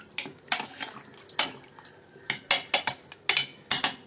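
Wooden spoon knocking and scraping against a metal pressure cooker pot while mutton pieces in water are stirred: about a dozen irregular sharp clacks, coming quicker in the second half.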